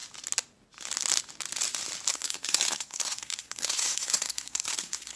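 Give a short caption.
Strip of small clear plastic bags holding diamond painting drills crinkling as it is handled and flipped through: dense, irregular crackling, with two brief lulls.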